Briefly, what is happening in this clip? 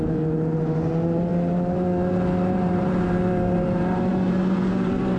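Snowmobile engine running as the sled travels along a trail, heard from a chin-mounted helmet camera.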